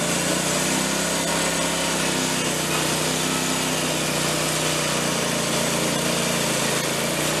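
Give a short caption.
Wood-Mizer LT15 portable band sawmill cutting through a hardwood log with a new 4-degree band blade: the engine runs steadily at high speed under the blade's hiss.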